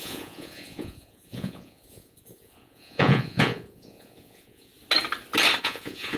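Spatula and bowl knocking against a nonstick pan while yogurt is scraped onto chicken. A few faint taps, two sharper knocks about two and a half seconds in, and a quick cluster of knocks near the end, which is the loudest.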